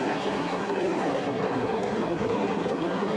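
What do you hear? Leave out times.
A freight train passing close by. A run of sharp clicks comes first.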